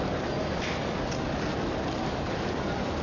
Sentrum, Oslo [hatoriyumi] - Stazione C.le, passi e voci di viaggiatori
Stazione C.le, passi e voci di viaggiatori
Oslo, Norway, 24 April 2012